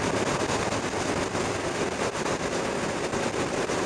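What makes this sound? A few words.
motorcycle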